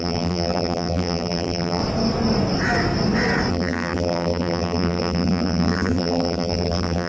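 Crickets trilling in one steady, continuous high-pitched tone over a low hum of background noise.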